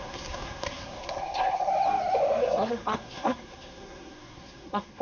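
A domestic fowl calling: one drawn-out call about a second and a half long that drops in pitch at its end, followed by a few sharp knocks.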